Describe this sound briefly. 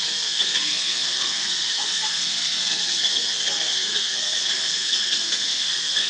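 Steady, high-pitched buzzing of insects, with faint short squeaks and chirps scattered through it.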